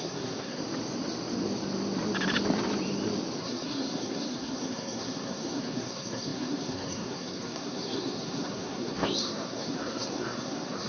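Insects calling steadily: a high, evenly pulsing chorus, with a few short bird chirps now and then.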